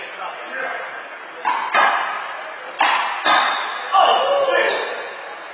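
Handball rally: a rubber handball is slapped by hand and hits the front wall, giving four sharp smacks in two close pairs that echo around a large hall. Men's voices follow near the end.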